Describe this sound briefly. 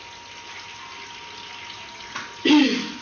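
Steady background hiss with a faint high steady tone.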